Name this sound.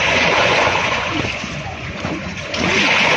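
river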